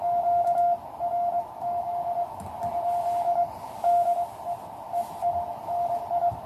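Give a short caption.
Morse code (CW) on a QCX mini 5 W transceiver.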